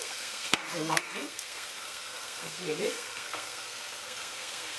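Meat frying with onions in a saucepan, a steady sizzle as it is stirred, with two sharp knocks of the stirring utensil against the pot about a second in.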